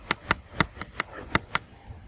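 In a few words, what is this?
tap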